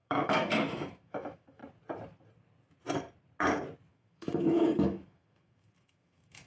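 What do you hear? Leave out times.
Metal teaspoon scraping and clinking against dishes, and plates and bowls being handled on a table. It comes in about five short bursts of clatter with quiet gaps between.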